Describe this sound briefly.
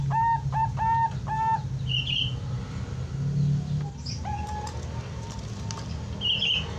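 Young Bangkok-strain zebra dove (perkutut) singing: a quick run of deep, bass-heavy cooing notes.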